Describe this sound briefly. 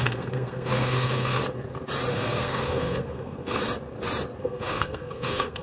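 Aerosol spray-paint can spraying paint onto plywood.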